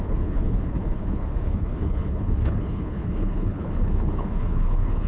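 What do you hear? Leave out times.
A vehicle driving on an unsealed dirt road.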